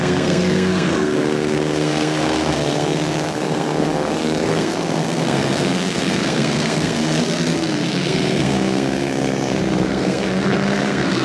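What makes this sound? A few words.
kart engine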